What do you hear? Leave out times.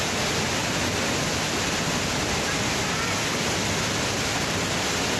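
A tall waterfall pouring into a rock pool: a steady, unbroken rush of falling water that fills every pitch and never changes.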